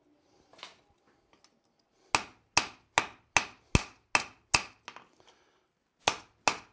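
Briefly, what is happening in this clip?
Hand hammer striking a red-hot steel axe body on an anvil.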